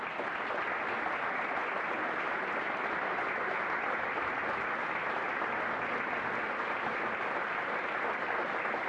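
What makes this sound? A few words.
audience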